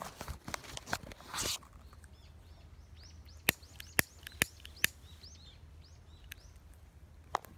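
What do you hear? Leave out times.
Handling noise from an angler's rod and gear: a burst of rustling.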